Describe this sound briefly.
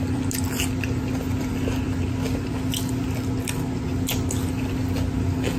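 Close-up chewing of a last mouthful of hard-shell taco, with scattered crisp crunches and wet mouth clicks.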